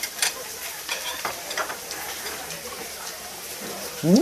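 Pork belly (samgyeopsal) sizzling on a tabletop grill, a steady frying hiss with scattered crackling pops of fat. Near the end a person lets out a loud, drawn-out exclamation that rises then falls in pitch.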